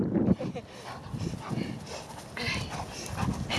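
A Doberman making short excited vocal sounds, the loudest in the first half second, and a woman laughs at the very end.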